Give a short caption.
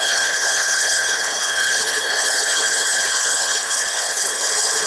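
Plunge saw running and cutting a small piece off a wooden workpiece: a steady motor whine with the blade cutting, starting abruptly and holding an even level throughout.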